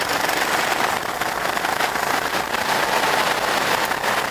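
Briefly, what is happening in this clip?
Go-kart running at speed, heard from onboard with wind noise on the microphone; its engine pitch wavers gently up and down through the corners.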